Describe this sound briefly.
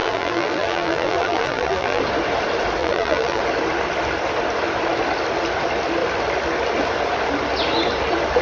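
Shallow rocky creek flowing steadily over stones.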